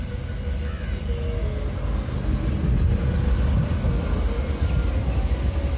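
Crows cawing over a steady low rumble.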